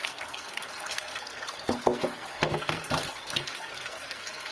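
Water running and trickling steadily into a basement sump pit from an inflow pipe. A few short, louder pitched sounds come about two to three seconds in.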